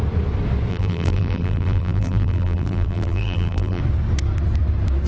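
A car engine idling steadily, a low rumble, with a few light clicks and taps over it in the second half.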